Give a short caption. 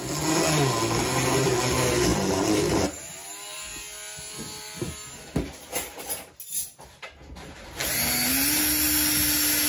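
Small power drills boring holes into a PVC pipe. A cordless drill runs in short bursts, its pitch falling as it slows each time, and a rotary tool with a thin bit also drills into the pipe.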